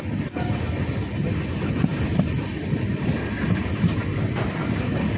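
Indian Railways express train running on the track: a steady low rumble of wheels on rail, with a few scattered clacks.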